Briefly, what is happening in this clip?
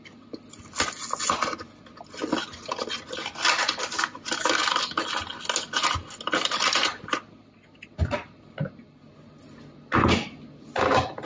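A cardboard box of rice being torn open.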